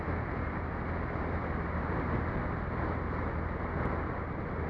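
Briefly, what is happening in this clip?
Steady road traffic at a wet junction: engines and tyre noise on wet tarmac under a constant low hum, heard dull and muffled through a helmet camera's housing.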